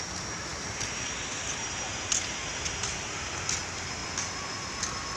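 Footsteps on a paved walkway, about one and a half steps a second, over a steady rushing background and a steady high-pitched insect whine.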